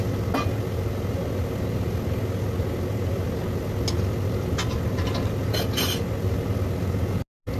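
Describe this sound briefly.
A steady mechanical hum, like a running motor, with three brief dropouts.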